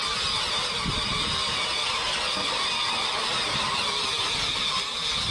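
Battery-powered toy ride-on quad bike's electric motor and gearbox whirring steadily as it drives across the dirt, with uneven low rumbles of wind on the microphone.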